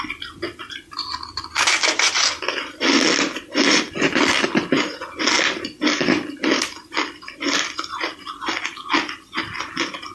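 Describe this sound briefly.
Crushed ice being bitten and chewed close to the microphone: rapid, crisp crunching that goes on without pause.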